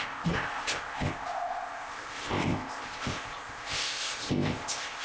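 A piece of fire-rated drywall board being handled and fitted into a wall opening: a handful of dull knocks and bumps, irregularly spaced, with some scraping as the board is pushed into place.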